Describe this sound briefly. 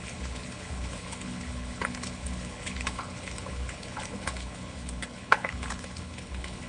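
Tilapia pieces sizzling and crackling in hot oil in a skillet, with a few sharp clicks of metal tongs against the pan as the pieces are lifted out.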